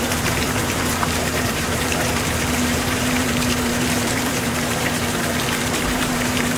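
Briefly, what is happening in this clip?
Steady hiss of trickling water or rain.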